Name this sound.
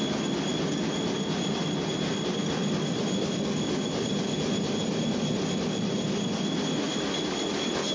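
hammer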